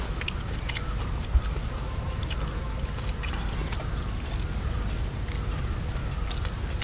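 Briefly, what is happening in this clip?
Crickets trilling steadily in a high-pitched, rapidly pulsing chorus, with a few faint clicks scattered through it.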